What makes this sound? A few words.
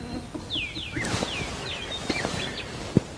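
fly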